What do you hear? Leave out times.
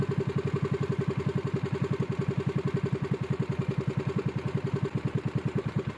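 Outrigger fishing boat's engine running steadily under way.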